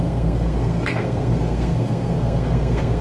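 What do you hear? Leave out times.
A steady low hum, with a few faint light clicks.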